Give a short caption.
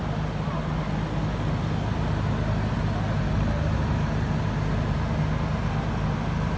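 Heavy rain falling on a street, a steady hiss with a low rumble of traffic underneath.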